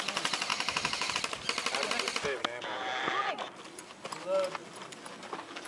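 Airsoft rifles firing on full auto: two rapid bursts of sharp, evenly spaced clacking shots, the first about a second and a half long and the second about half a second, then quieter.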